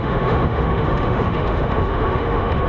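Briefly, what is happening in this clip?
Steady rush of wind on a GoPro Hero 3's microphone as a road bike rolls at speed downhill. A constant hum runs underneath.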